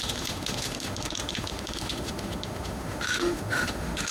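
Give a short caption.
Small plastic transforming toy train being handled and fitted together.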